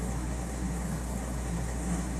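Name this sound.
mains hum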